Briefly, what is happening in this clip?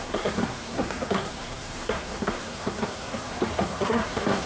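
Light rain.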